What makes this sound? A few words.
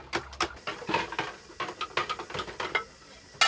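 dishes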